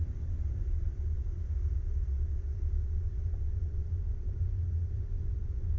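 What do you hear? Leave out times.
Steady low rumble of an off-road vehicle's engine and tyres as it crawls slowly up a rough dirt and gravel track.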